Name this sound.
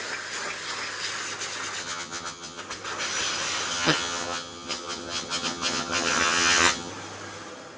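hand dryer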